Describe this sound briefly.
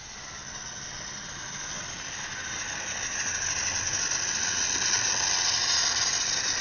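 TrackMaster Sir Handel battery-powered toy engine running on plastic track while pulling three slate trucks: a steady whir of its small motor and gears with the rolling of the wheels.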